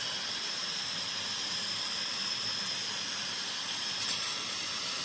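Steady hiss of background noise. About four seconds in there is a brief faint rustle and snap as chillies are picked from the plant.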